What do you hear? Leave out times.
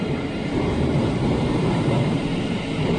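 Thameslink Class 700 electric train pulling out of the platform and accelerating past: a steady rumble of wheels on the rails.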